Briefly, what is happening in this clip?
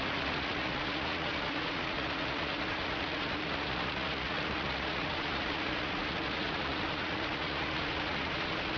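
Loud rushing wind and motor-and-propeller noise heard from a small camera riding on a Zagi flying-wing RC plane in flight.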